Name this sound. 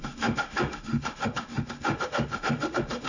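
scratch stylus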